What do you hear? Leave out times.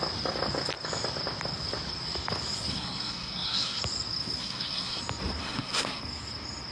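Crickets chirping steadily in a high, pulsing trill.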